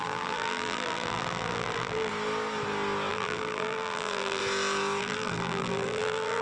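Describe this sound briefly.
LS V8 engine of a Holden Commodore ute held at high revs through a burnout, its pitch rising and falling as the throttle is worked, with the rear tyres spinning and squealing on the bitumen.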